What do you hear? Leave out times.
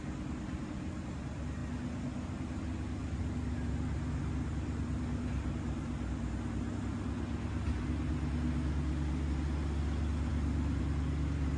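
V8 engine of a 1970 Dodge D-series pickup truck running steadily.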